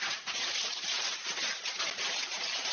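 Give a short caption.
Sheets of printer paper flipped and rustled loudly, a dense crackling rustle that keeps going with no break.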